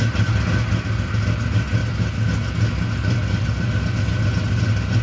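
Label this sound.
car engine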